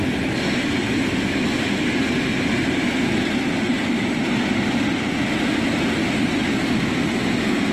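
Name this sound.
freight train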